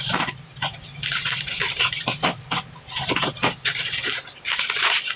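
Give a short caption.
Plastic graham cracker packet crinkling and rustling in irregular bursts as crackers are pulled out by a gloved hand, with light taps of crackers set into a plastic container.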